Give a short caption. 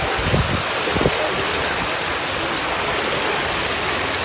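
Steady rush of water running down the water slides and pouring out of the slide exits into the pool, with faint voices of people around the pool.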